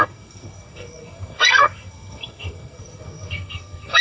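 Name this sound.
grey francolin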